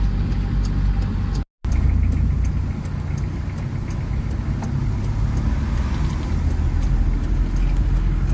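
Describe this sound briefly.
Engine and road noise of a slow-moving car, a heavy steady low rumble.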